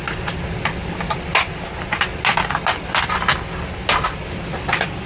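About a dozen irregular light clicks and taps from a laptop's plastic casing and small parts being handled during disassembly.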